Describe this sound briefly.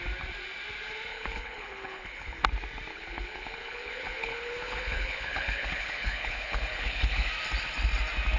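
Go-kart motor heard onboard, its pitch rising as the kart accelerates along the straights and dropping at each corner, several times over, with wind buffeting the microphone.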